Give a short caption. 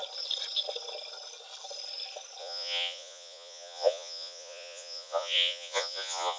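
Liquid foliar fertilizer being scooped from a plastic drum and poured through a cloth strainer into a plastic knapsack sprayer tank: faint trickling and splashing, with scattered small knocks of the plastic dipper. The straining keeps residue out of the sprayer nozzle.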